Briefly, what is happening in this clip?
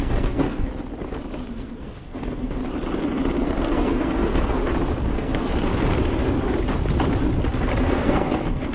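Canyon Torque:ON electric mountain bike descending a dirt trail: tyres rolling over dirt and rocks and the bike rattling over bumps, with wind rushing over the camera's microphone.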